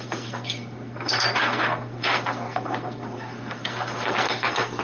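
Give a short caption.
Sheets of paper being handled, rustling and crinkling in irregular bursts, played backwards.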